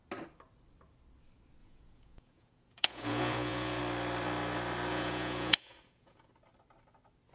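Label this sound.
espresso machine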